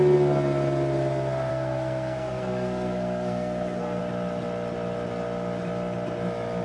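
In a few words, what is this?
boat engine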